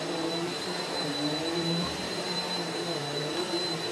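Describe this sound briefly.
Eureka NEU180B Power Speed bagless upright vacuum running steadily over carpet as a dry pre-vacuum before steam cleaning, with a constant high motor whine and a lower hum that wavers up and down in pitch.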